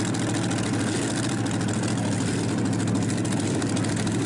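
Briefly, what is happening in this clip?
Super modified pulling tractor's engine idling loudly.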